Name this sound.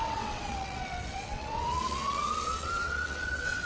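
siren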